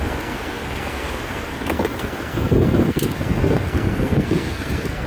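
Wind on the microphone over low outdoor background noise, with a few faint knocks about two and three seconds in.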